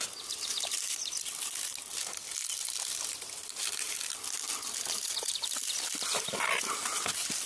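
Irregular crackling and scraping as a hand reaches into a tight crevice between granite boulders, brushing rock and dry debris, with the camera rubbing close against the stone.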